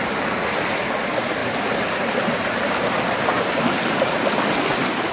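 Shallow mountain stream rushing steadily over rocks, fading slightly just before the end.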